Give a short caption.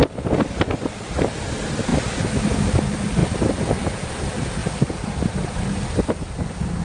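Road noise inside a moving car: a steady low rumble of tyres and engine, with irregular gusts of wind noise on the microphone.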